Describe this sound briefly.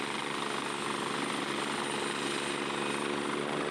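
A medical helicopter's turbine engines and main rotor running loud and steady, with a fast, even blade beat. A high turbine whine rises slowly in pitch as power comes up for lift-off.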